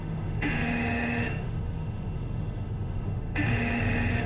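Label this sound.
horn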